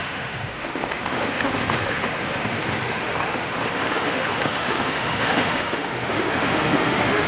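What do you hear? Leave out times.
Heavy rain falling steadily on wet muddy ground and foliage.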